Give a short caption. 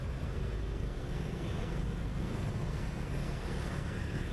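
Busy street traffic heard from a moving motorbike: a steady low rumble of engines and road.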